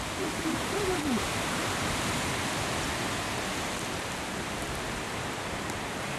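Steady rushing hiss of a vast murmuration of European starlings wheeling overhead, thousands of birds blending into one even sound.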